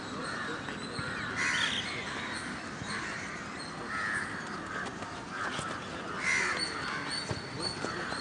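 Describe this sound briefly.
Crows cawing repeatedly throughout, with a few sharp thuds of footballs being kicked.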